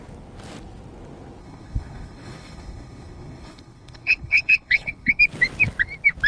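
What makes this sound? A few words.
predator call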